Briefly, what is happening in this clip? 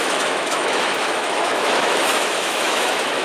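Freight train's autorack cars rolling past: a steady rumble of wheels on rail that grows slowly louder.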